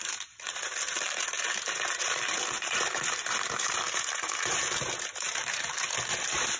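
Plastic packaging of diamond-painting gem packets crinkling and rustling as it is handled, a dense crackle that starts about half a second in and fades near the end.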